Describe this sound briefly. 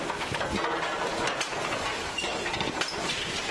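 Car tyres rolling over loose wooden planks laid across the rails of an old railway bridge, the boards clattering and knocking without a break.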